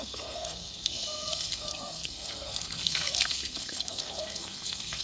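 Water trickling and pouring during a puppy's bath, with many small splashes and drips throughout.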